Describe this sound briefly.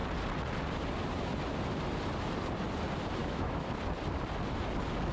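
Steady wind noise on the microphone with the road noise of a car driving at speed along a highway.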